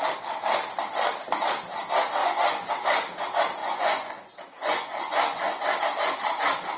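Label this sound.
scraping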